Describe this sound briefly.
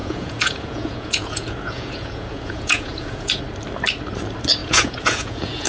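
Close-up eating sounds of a person biting and chewing meat off a chicken piece on the bone.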